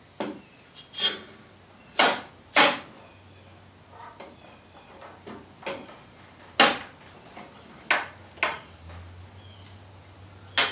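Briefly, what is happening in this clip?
Hand tools being picked up and set down on a workbench: about eight irregular sharp knocks and clacks, with quieter handling noise between.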